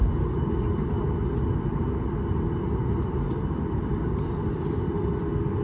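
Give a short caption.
Cabin noise inside a Boeing 737 MAX 8 taxiing after landing: the CFM LEAP-1B engines at idle and the airframe rolling make a steady low rumble with a faint high tone.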